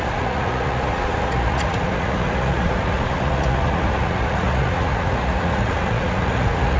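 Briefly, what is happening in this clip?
Steady low rumble of a heavy vehicle's engine idling.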